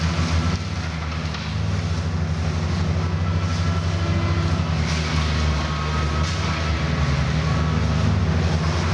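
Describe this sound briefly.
New Holland tractor running steadily under load while its side-arm flail mower and grass-suction collector work the verge: a steady engine drone under a continuous rushing hiss.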